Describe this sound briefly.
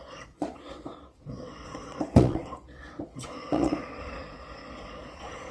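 A man speaking to the camera in a small room.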